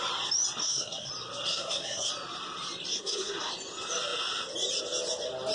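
Many caged parrots chirping and chattering together: a steady mix of short, overlapping high calls, none standing out above the rest.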